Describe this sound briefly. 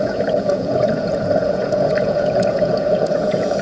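Scuba diver breathing through a regulator underwater.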